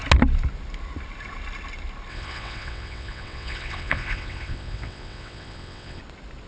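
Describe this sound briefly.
Single-cylinder dual-sport motorcycle engine revving as the bike pushes through deep flood water, with water splashing off the wheels.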